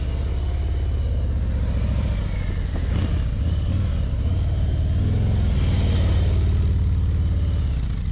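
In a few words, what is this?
motorcycle engine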